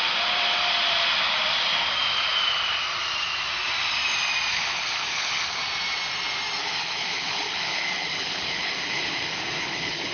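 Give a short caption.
EA-18G Growler's twin General Electric F414 turbofan engines running at low power on the ground: a high turbine whine over a steady rushing noise.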